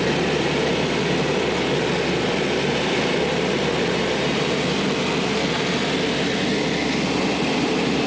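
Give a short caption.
Steady drone of a 1979 Gulfstream American GA-7 Cougar's twin four-cylinder Lycoming piston engines and propellers in flight, heard from inside the cabin.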